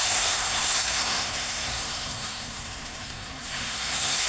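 Wheat-flour dosa batter sizzling with a steady hiss on a hot dosa pan as it is poured and spread with a ladle, a little louder about three seconds in.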